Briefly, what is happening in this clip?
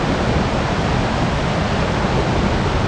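Steady rush of river water pouring over a low concrete dam and churning in the whitewater below, a deep, even roar with no break.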